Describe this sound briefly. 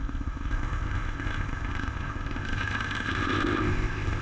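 Honda XR 350's single-cylinder four-stroke engine running under way, its pitch rising and falling as the throttle is opened and closed.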